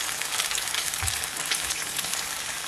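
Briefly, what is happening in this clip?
Two eggs frying sunny-side up in a metal frying pan: a steady sizzle with fine, rapid crackling pops.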